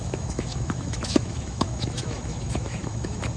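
Tennis balls struck by rackets and bouncing on a hard court during a doubles rally: a run of sharp pops at uneven intervals, the loudest about one and a half seconds in, over a steady low rumble.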